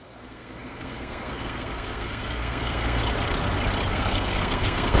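2005 GMC Envoy driving up the road, its running and tyre noise with a low hum growing steadily louder. The noise comes from the left front wheel, which the mechanic suspects is a sticking or locking brake caliper.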